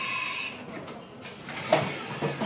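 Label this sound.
CNC mill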